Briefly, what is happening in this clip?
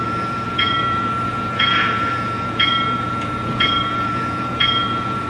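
Simulated steam locomotive sound from a QSI Titan-U DCC sound decoder in a model Union Pacific 2-8-2 Mikado, played through its small onboard speakers.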